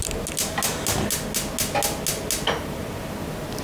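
Gas stove burner's spark igniter ticking about a dozen times at a steady four to five clicks a second as the burner is lit, then stopping near the middle, when the flame catches.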